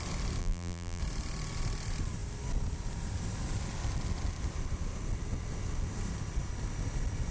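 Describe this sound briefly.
Motorcycle engine running under way at road speed, its pitch rising and falling with the throttle, under a heavy rush of wind and road noise.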